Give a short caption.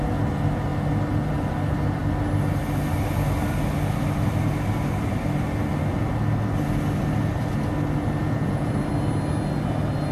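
Electric high-speed train standing at the platform, a steady low hum with a few steady tones from its on-board electrical equipment.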